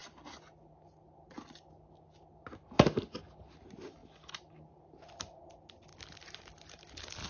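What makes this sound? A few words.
plastic bag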